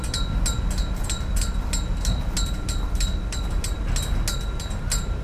Riva, Pula, Chorwacja - flag poles
steel ropes drumming on flag poles in the wind (roland r-07)
Grad Pula, Istarska županija, Hrvatska, 19 September 2021, ~12:00